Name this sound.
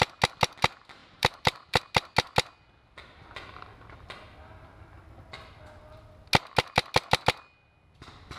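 paintball marker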